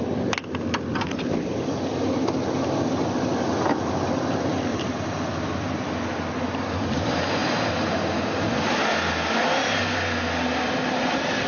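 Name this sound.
vehicle engine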